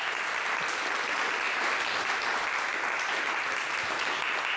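Audience applauding steadily at the end of a lecture, a dense patter of many hands clapping.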